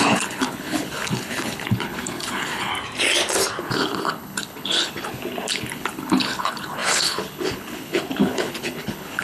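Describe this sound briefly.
Mukbang eating sounds from hand-eating: wet smacking and slurping of dhido and chicken gravy, with scattered clicks and knocks of brass plates and bowls.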